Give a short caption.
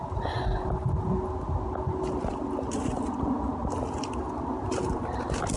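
Footsteps crunching on gravel, slow and irregular, with a few sharper crunches between quieter ones.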